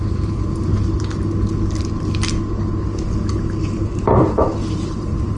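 A metal fork clicks and scrapes faintly against a ceramic bowl while a soft butter mixture is scooped out. About four seconds in, the bowl is set down on the countertop with one sharp knock, followed quickly by a lighter one.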